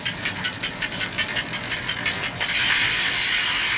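Bicycle freewheel ratchet clicking as the wheel spins, the pawl clicks quickening until they run together into a continuous buzz about two and a half seconds in.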